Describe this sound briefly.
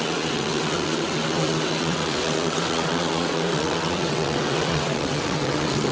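Speedway motorcycles racing: several 500 cc single-cylinder engines running hard together, their revs rising and falling as the riders go round the track.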